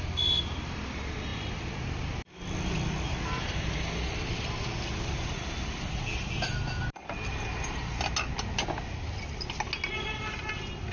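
Steady low rumble of street traffic, with glass soda bottles clinking and ringing as they are set into the metal cradle of a goli soda filling machine; a run of sharp clinks comes in the second half.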